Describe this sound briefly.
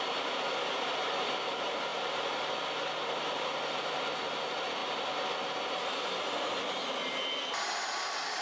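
Table saw starting up and cutting pine boards, heard as steady motor-and-blade noise in several spliced stretches, the last with a steady wavering hum.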